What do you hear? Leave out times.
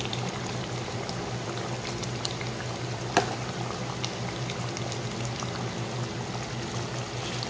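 Thick peanut-sauce stew with eggplant and string beans simmering in a pot, a faint steady bubbling.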